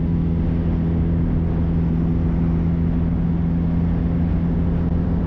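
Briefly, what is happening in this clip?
MG Midget Mk3's small four-cylinder engine running at a steady speed, a constant low drone with rumble and road or wind noise.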